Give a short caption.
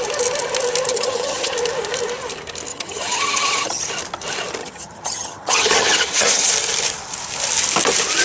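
Axial SCX10 radio-controlled rock crawler's electric motor and gears whining as it crawls over a rock. The whine rises and falls in pitch with the throttle, among several louder noisy bursts.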